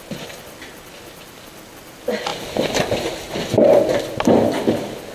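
A couple of seconds of near quiet, then a run of irregular knocks and scuffs, like footsteps and gear handling on a debris-strewn floor, with one sharp knock about three and a half seconds in louder than the rest.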